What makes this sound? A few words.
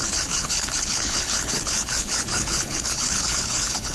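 paintbrush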